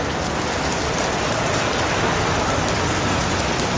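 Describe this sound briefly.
Steady rain-like patter of dripping water, with a few short high-pitched chirps now and then.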